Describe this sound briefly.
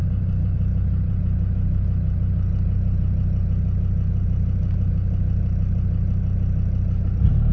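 Land Rover Discovery 2 engine idling steadily, heard from inside the cabin.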